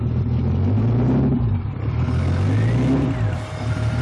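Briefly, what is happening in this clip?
Turbocharged BMW S52 3.2-litre inline-six on a MegaSquirt standalone ECU idling cold.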